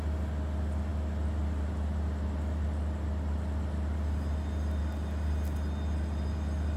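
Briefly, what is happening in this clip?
Steady low rumble with no change in level.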